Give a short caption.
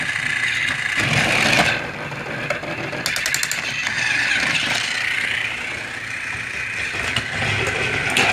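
Battery-powered Trackmaster toy train running on plastic track.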